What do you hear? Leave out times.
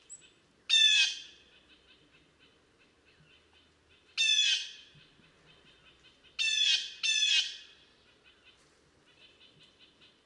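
Blue jay giving its jeer call over and over.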